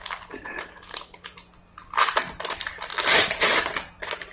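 A trading card pack's foil wrapper being torn open and crinkled by hand, in a series of crackling rustles that are loudest a little past the middle.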